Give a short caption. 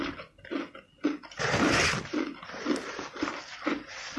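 Crushed ice crunching as it is bitten and chewed, a quick irregular run of crisp crunches.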